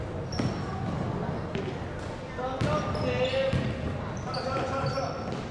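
Basketball bouncing on a wooden gym floor a few separate times, with short high sneaker squeaks and players' voices calling out during live play.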